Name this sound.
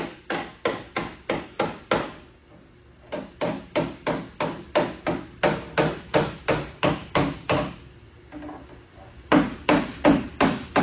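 hammer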